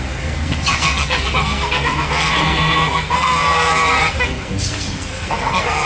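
Domestic geese honking in a long, squabbling run of loud calls, starting about a second in and coming back near the end.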